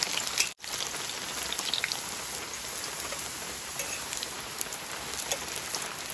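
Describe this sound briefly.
Thin cassava wafer deep-frying in a pot of hot oil: a dense, steady crackling sizzle of bubbling oil, briefly broken off several times.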